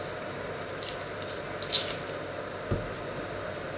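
Dry papery crackles and a few small clicks as a paring knife peels brown skin off an onion, with one soft low knock on the wooden board later on.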